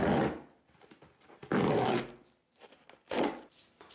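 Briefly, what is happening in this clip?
Cardboard tearing by hand in four short rips as the easy-open tear strip is pulled along a large cardboard box.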